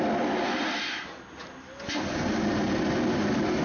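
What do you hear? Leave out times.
Steam locomotive 23 076, a former DB class 23, venting steam in a loud steady hiss low around its cylinders and driving wheels.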